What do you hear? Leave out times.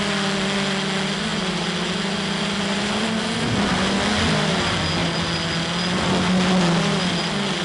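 A small drone's electric motors and propellers whining in flight, their pitch wavering up and down as the throttle changes, over a hiss of rushing air.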